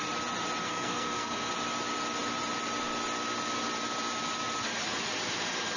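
Dyson V11 cordless stick vacuum's motor starting up and running steadily with a high whine. About four and a half seconds in it steps up in pitch and gets a little louder as it is switched into boost, its highest suction mode.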